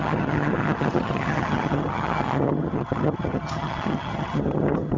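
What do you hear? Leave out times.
EWS Class 66 diesel-electric freight locomotive, with its two-stroke V12 engine, running steadily as it moves slowly through the yard.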